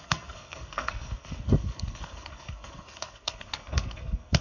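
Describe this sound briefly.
Paintball markers firing in the distance.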